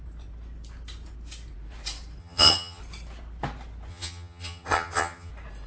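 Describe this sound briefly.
Spoon and chopsticks clinking against ceramic bowls and plates during a meal: scattered light taps.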